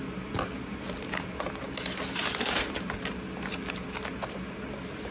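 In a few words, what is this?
paper rustling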